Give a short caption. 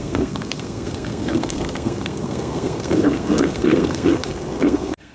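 Stovetop percolator coffee pot perking: water gurgling and bubbling up into the glass knob in irregular spurts, with small sharp pops.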